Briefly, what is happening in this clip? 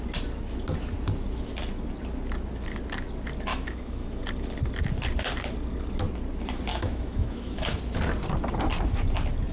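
Plastic 3x3 speed cube being turned by hand: a quick, irregular series of clicks and clacks as its layers snap round through the turns of an algorithm.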